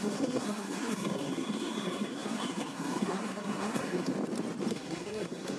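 Truck cab noise while driving: the goods truck's engine and road noise heard from inside the cab, loud and steady.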